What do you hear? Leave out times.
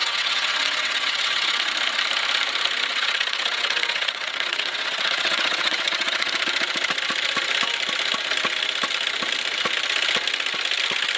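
Homemade log splitter running on an old washing-machine motor: the motor and its drive mechanism run steadily and loudly as the wedge presses down into a log.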